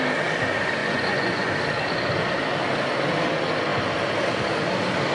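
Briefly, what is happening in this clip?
Radio-controlled scale model tractor running while it pushes soil, a steady mechanical noise with a thin, constant high whine over it.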